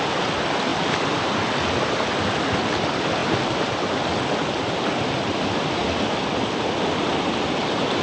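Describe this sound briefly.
River water running over rocks in a shallow rapid: a steady rushing.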